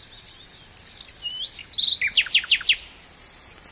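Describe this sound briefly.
Songbirds singing: several bright trills of rapidly repeated notes and scattered chirps, with a few sharp knocks.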